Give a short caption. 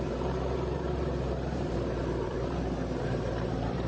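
A boat's engine running steadily under way, a constant low hum, with water rushing and churning along the hull.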